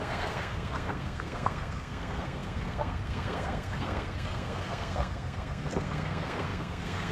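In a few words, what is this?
waves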